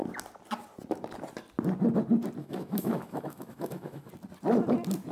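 Parcel being taped up: packing tape and plastic wrapping handled, a dense run of rapid crackling from about one and a half seconds in, then a shorter burst near the end.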